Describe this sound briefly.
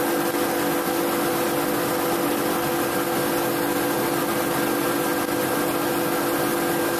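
Small inverter arc welder at work stick-welding a forklift fork: a steady hiss with a low, even hum throughout.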